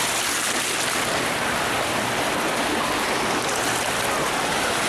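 Small waves on Lake Erie washing and breaking along the beach: a steady wash of water noise, a little hissier in the first second.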